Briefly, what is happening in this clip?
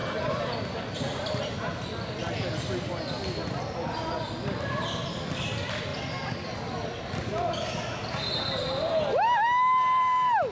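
Indoor gym during a basketball game: a basketball dribbling and bouncing on the hardwood under echoing voices of players and spectators.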